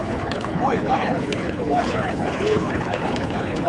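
Indistinct chatter of players and spectators around the field, several voices overlapping with no clear words, and a few light clicks.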